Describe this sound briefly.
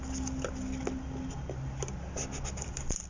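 Plastic wrapping being picked at, torn and crinkled off a small iPod Touch box, with sharp clicks and taps of fingers on the box now and then.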